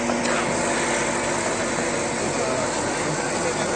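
Crowd chatter over the steady sound of a backhoe loader's diesel engine running, with a constant rushing noise underneath.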